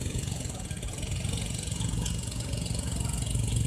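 An engine running steadily at idle, a low even rumble, with a light click about two seconds in.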